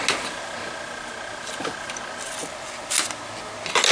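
A few brief, sharp clicks from handling tools and grosgrain webbing at a sewing table: one near the start, a louder one about three seconds in, and a quick cluster just after four seconds, with quiet room tone between.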